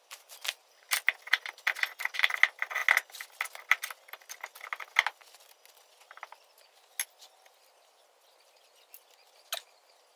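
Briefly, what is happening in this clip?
Metal parts of a Ford TW25 tractor's front axle hub clinking, scraping and knocking as the hub is worked onto the splined shaft and the kingpin refitted.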